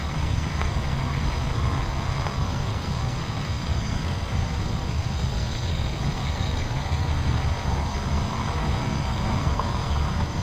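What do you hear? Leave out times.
Woodland ambience.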